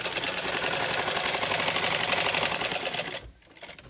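Black domestic sewing machine running fast and evenly, stitching long basting stitches along a folded hem. It stops about three and a half seconds in.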